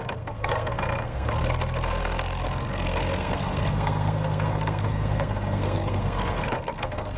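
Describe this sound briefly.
Small off-road vehicle's engine running steadily as it drives along a rough dirt track, with rattling and crunching from the ride over the ground.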